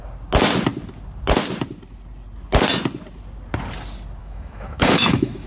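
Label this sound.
gunshot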